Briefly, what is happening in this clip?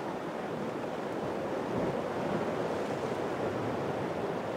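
Sea surf washing and breaking against the rocks of a rocky shore, a steady rushing that swells slightly, with some wind buffeting the microphone.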